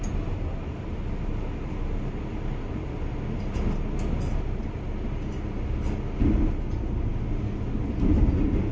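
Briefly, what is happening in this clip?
An MTR Island Line M-Train, a metro electric multiple unit, running through a tunnel, heard from inside the carriage as steady loud running noise.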